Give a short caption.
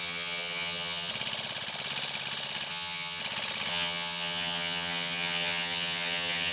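A fishing boat's motor running steadily under way: a fast, even chugging that never lets up. A steady hiss of water rushing past the hull runs over it.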